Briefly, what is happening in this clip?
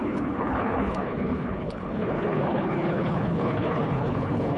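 Airbus A320neo's Pratt & Whitney PW1100G geared turbofan engines running at takeoff power: a loud, steady rush of jet noise with several whining tones that slowly fall in pitch.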